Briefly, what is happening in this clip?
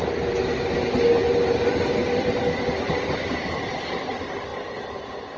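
ICF MEDHA electric multiple unit pulling away, its traction motors whining and rising in pitch as it gathers speed over the rumble and clatter of the wheels on the rails. The sound fades as the train recedes.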